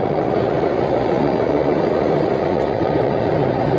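Steady diesel truck engine sound from a 1/14-scale Tamiya RC semi tractor as it crawls across the scale, running evenly with a low hum.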